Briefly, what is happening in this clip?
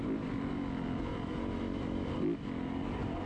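A 2018 Yamaha YZ450F's single-cylinder four-stroke engine ridden hard along a dirt trail.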